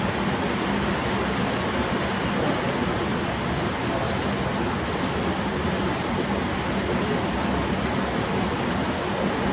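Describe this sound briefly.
Spotted flycatchers calling.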